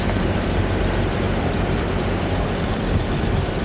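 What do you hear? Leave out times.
Land Rover Defender engine running as it drives through a rocky stream, over the rush of water and wind noise on the microphone.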